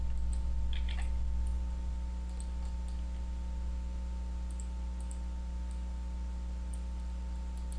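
Computer mouse clicking now and then as vertices are selected and dragged, over a steady low electrical hum on the recording.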